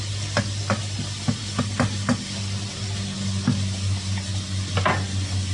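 Wooden spatula knocking and scraping against a pot about eight times at an uneven pace, the loudest knock about two seconds in, over the steady sizzle of bacon, onion, garlic and carrots frying in butter.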